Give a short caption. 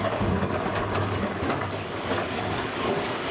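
Caterpillar 6015B hydraulic mining excavator at work: its diesel engine and hydraulics running steadily under load as the bucket digs rock and dirt and swings to load a haul truck.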